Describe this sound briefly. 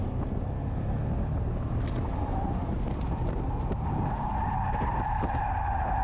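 A small convertible's engine revved hard and shifted as the car is driven fast, with wind and road noise in the open cockpit. Tires squeal in several bursts through the corners.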